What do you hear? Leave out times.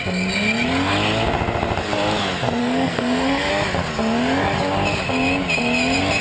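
Nissan Cefiro's RB25DET turbocharged straight-six revving hard over and over.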